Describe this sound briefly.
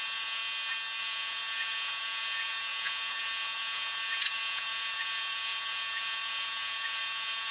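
The motor of a wood-densification press running with a steady, many-toned electric hum.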